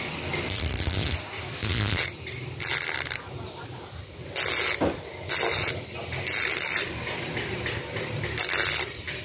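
Strummer MT-650 bicycle rear hub's freehub body spun by hand, its ratchet pawls clicking in a fast, dense buzz. About eight short spins of half a second or so, the first two loudest.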